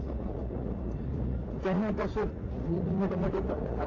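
Motorcycle riding at highway speed: a steady, heavy rush of wind and engine noise on the microphone. A man's voice speaks briefly twice in the second half.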